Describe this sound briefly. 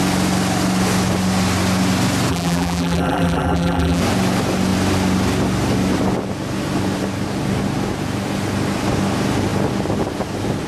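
The twin Mercruiser 7.4-litre MPI V8 inboard engines of a 34-foot cruiser run steadily with the boat on plane, a constant low engine drone under the rush of the wake and wind on the microphone.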